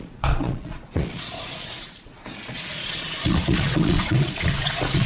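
Kitchen tap running into a bowl in a stainless steel sink, the water splashing over raw chicken breast as it is rubbed clean by hand. The water starts about two and a half seconds in, after a couple of knocks.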